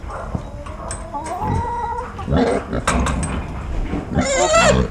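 Pigs squealing several times, hungry and begging for feed; the loudest, highest squeals come near the end.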